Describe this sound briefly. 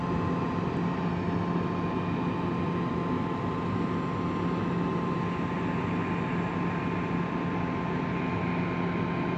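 Diesel engines of SANY mobile cranes running steadily under load during a tandem lift.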